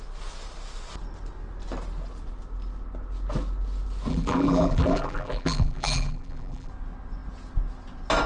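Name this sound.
frying pan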